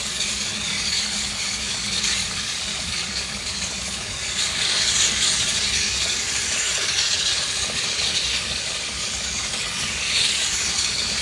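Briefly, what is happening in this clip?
Water pouring from an open brass ball valve into a plastic bucket, a steady splashing stream that swells louder a few times; it is water drained off the bottom of a crane's gear oil sump.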